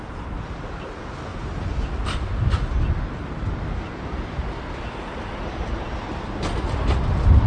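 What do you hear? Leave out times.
Tatra trams running on street track.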